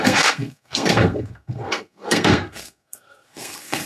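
Handling noises on a bed: a series of short rustles and bumps, about five in four seconds, as someone moves about and handles bedding and a bag.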